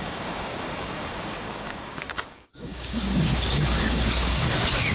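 Insects droning, one steady high-pitched whine, cut off abruptly just under three seconds in. Afterwards birds call with short chirps over a low rumble of wind and rustling leaves.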